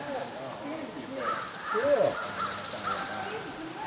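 Birds calling around a bear feeding area, with a quick run of short repeated calls in the second half, over faint background voices.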